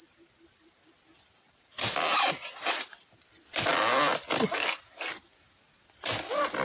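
Oil palm harvesting chisel (dodos) driven into the fibrous base of palm fronds three times, roughly two seconds apart. Each stroke is a sudden loud chop with a short rasping cut, as fronds are cut away to reach the fruit bunch's stalk. A steady high insect whine runs underneath.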